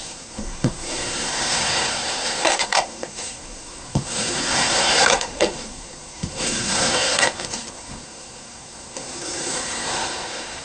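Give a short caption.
Knife slicing repeatedly through packed kinetic sand.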